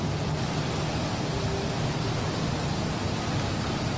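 Slow queued road traffic: car engines idling and creeping forward in a steady low rumble.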